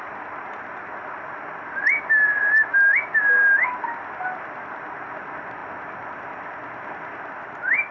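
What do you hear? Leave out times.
Yellow (lutino) ringneck parakeets calling: groups of three to eight quick, high chirps in a row, repeated throughout.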